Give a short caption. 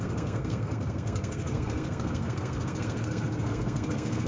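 Small engine of a motorized outrigger boat (bangka) running steadily under way, with water splashing along the bamboo outrigger.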